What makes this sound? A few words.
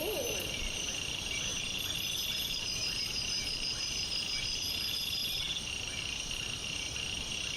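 owl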